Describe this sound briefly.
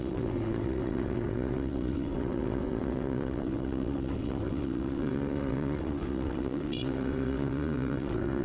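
Kuba Black Cat motorcycle engine running under way, heard from the rider's seat. Its note climbs slowly and drops back at each gear change.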